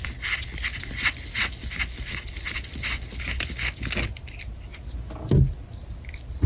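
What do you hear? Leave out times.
Screwdriver backing out the small cover-plate screws on a vintage Billings S-1410 ratchet head: a run of faint, quick scratchy clicks.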